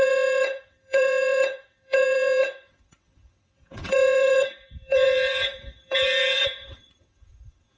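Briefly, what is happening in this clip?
Fire alarm horns sounding the temporal-three evacuation pattern.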